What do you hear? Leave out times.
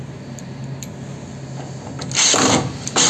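Cordless drill driving screws into pine boards: a series of short spurts and longer whirring runs, the motor's pitch dropping slightly during the longer runs as the screws are driven home.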